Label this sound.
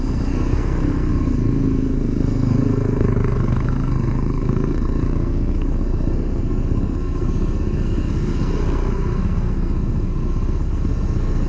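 ATV engine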